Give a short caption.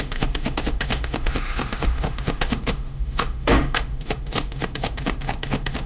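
A deck of tarot cards being shuffled by hand, the cards clicking and flicking against each other in a fast, continuous patter.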